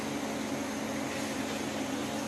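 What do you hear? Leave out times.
Raw chicken pieces sizzling gently as they go into hot oil in a non-stick wok, over a steady low hum.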